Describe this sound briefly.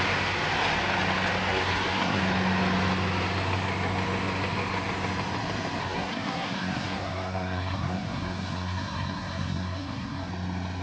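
Rice combine harvester running, a steady engine hum with a rushing machine noise on top.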